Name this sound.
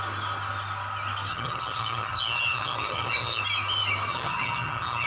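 bird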